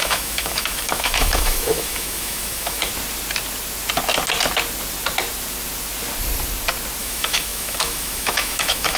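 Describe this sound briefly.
Computer keyboard being typed on in short bursts of keystrokes with pauses between them. A few low thumps come between the bursts.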